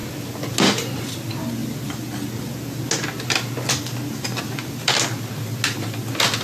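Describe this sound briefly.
Scattered sharp plastic clicks and taps as a laptop's plastic screen bezel is handled and lined up on the display lid. There are about a dozen clicks.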